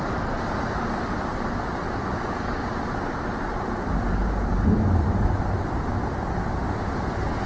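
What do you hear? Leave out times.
City street traffic on rain-wet roads: a steady hiss of tyres on wet asphalt.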